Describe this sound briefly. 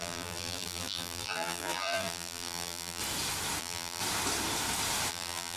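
Batter drops falling through a perforated boondi ladle into hot oil in a kadai, sizzling as they fry; the hiss grows steadily louder as more drops hit the oil.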